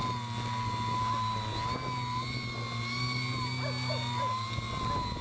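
Hexacopter's electric motors and propellers whining steadily as it climbs, the pitch wavering slightly with throttle changes. From about four seconds in, wind buffets the microphone.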